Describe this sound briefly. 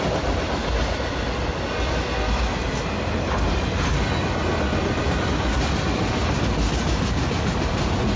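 CSX AC4400CW lead locomotive's horn sounding the grade-crossing signal, long, long, short, long.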